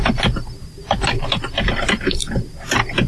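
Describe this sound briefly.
Computer keyboard typing in short bursts of keystroke clicks with pauses between, over a faint steady high whine.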